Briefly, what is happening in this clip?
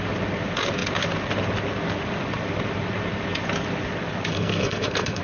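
Small copper-foiled sea glass pieces clicking and clinking against each other and the metal tray as they are picked up, sorted and set down, in irregular single clicks and short clusters, over a steady low hum.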